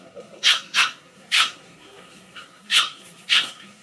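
A dog barking, five short sharp barks at uneven intervals.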